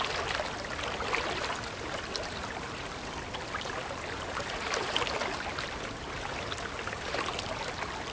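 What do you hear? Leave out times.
A river flowing gently: a steady rush of water broken by many small splashes.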